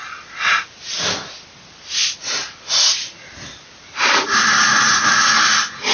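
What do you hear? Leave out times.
Hand filing and polishing on the nose of a silver-steel cam lobe.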